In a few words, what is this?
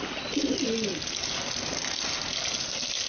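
watering can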